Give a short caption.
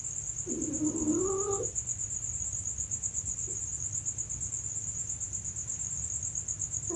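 Domestic cats yowling while mating.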